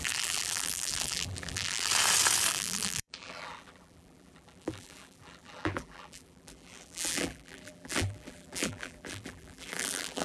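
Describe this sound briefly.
Slime being handled by hand.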